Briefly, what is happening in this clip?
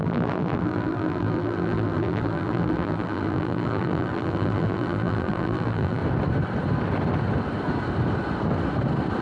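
Motorcycle riding along, with wind rushing over the microphone and the engine running underneath.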